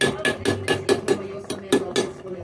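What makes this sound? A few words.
spoon and pot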